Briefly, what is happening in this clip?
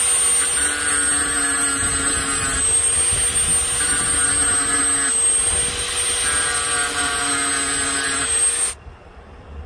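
Angle grinder running, its disc grinding the steel shaft in several passes to make the spot where the shaft is gripped, so the part won't slip and spin.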